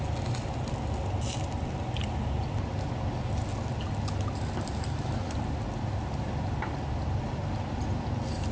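Clear liquor trickling from a glass bottle into a small ceramic cup, over a steady low hum, with a few light clicks.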